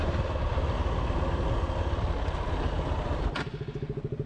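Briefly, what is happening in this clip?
Motorcycle on a rough dirt trail.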